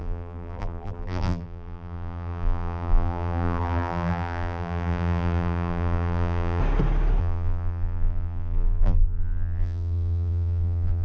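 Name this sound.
truck engine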